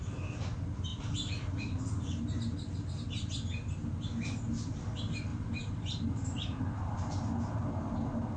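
Small songbirds chirping faintly in many quick, short calls, heard through window glass, over a low steady hum.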